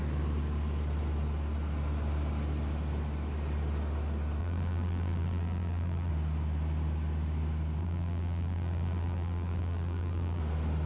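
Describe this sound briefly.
Cessna 152's four-cylinder Lycoming engine and propeller droning steadily, heard from inside the cabin.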